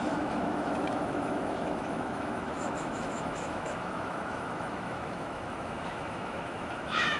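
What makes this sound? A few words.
traffic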